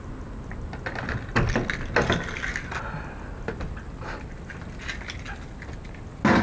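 Keys rattling and clicking at a door lock as a storage closet door is unlocked and opened, with a few sharp knocks and rattles. A louder, longer scraping rustle comes near the end.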